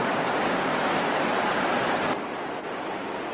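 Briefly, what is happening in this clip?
The Dan stream, a headwater of the Jordan River, rushing over rocks in white water.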